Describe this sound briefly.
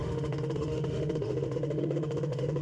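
Kawasaki X2 stand-up jet ski with a rebuilt 1100 three-cylinder two-stroke engine, running under way on the water.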